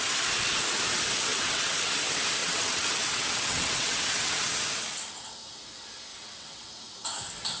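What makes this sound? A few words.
steam locomotive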